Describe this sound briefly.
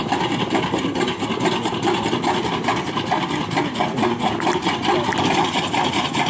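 Camel-powered chaff cutter (toka machine) running.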